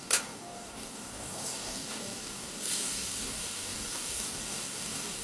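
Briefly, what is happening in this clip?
Metal spatulas clicking and scraping on a hot steel teppanyaki griddle.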